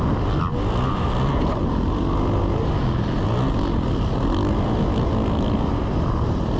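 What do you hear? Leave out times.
The rider's own dirt bike engine, heard from on the bike while riding a motocross track. It revs up and down repeatedly as he accelerates, shifts and backs off through the corners and jumps.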